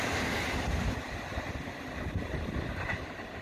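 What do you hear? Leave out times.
JR East E127 series two-car electric train passing through the station without stopping.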